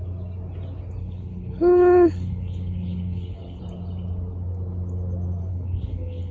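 Steady low outdoor hum with faint bird chirps. About two seconds in comes a single short hoot-like note, held on one pitch for half a second, which is the loudest sound.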